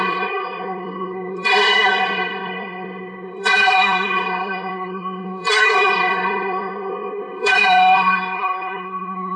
Rue Alphonse Foucault, Senonches, France - Senonches - Église Notre Dame
Senonches (Eure-et-Loir)
Église Notre Dame
12h
13 November 2019, 12:00